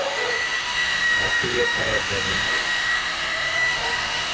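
Electric rotary car polisher with a round buffing pad running at a steady speed against car paint, a steady high-pitched motor whine, while it buffs on a Teflon polish coat.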